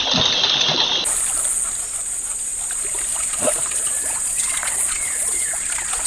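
Topwater frog lure pulled across the swamp surface on the retrieve, making small irregular splashes and gurgles, with a low thump at the start and one sharper splash near the middle. A steady high-pitched insect drone runs underneath and jumps higher in pitch about a second in.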